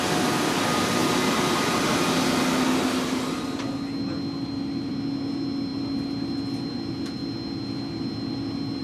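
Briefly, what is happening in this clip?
Stationary ICE3 high-speed train.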